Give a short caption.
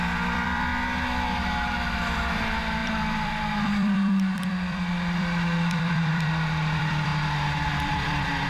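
BMW S1000RR inline-four engine heard from on board while riding, its pitch rising and falling with the throttle through gear changes.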